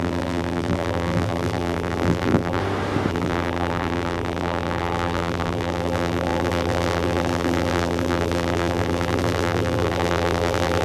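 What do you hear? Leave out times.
Caterpillar 385C hydraulic excavator's C18 diesel engine and hydraulics running steadily under load through a loading cycle, with a constant whine.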